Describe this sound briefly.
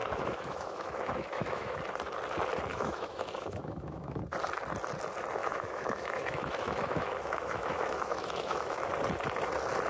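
Onewheel Pint X electric skateboard rolling along a gravel and wood-chip trail: steady rolling noise from the tyre on the loose surface.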